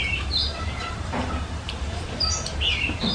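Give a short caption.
Small birds chirping.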